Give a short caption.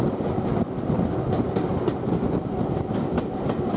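A heritage steam train heard from inside its carriage, running with a steady rumble and the wheels clicking over rail joints.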